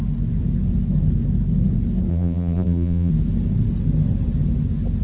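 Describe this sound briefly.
Steady low rumble with a few sharp clicks.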